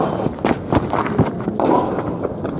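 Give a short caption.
About a dozen sharp, irregular knocks and cracks of cricket balls striking bats, the pitch and the netting.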